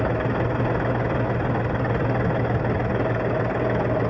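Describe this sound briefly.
Heavy-truck diesel engine of a 1999 Freightliner FLD120 dump truck idling steadily, heard up close with the hood open.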